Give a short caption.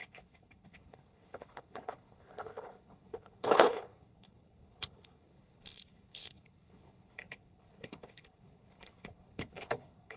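Hand ratchet from a small metric socket set clicking as bolts are worked loose on a diesel bunk heater.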